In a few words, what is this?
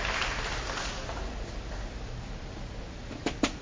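crowd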